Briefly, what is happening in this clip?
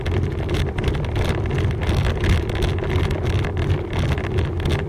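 Motor vehicle engine running steadily at low speed, with a constant hum and wind buffeting the microphone.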